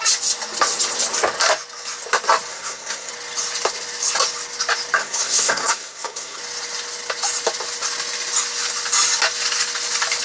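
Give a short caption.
Hands scrubbing shampoo lather through a wet, long-haired dog's coat: irregular squelching and crackling of foam and wet fur, with a faint steady hum underneath.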